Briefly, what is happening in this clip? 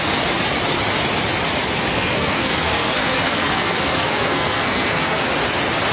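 Floodwater of a swollen river rushing through rapids.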